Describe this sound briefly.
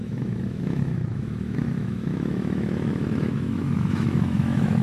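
Dirt bike engines revving hard on a steep hill climb, the pitch rising and falling as the throttle is worked.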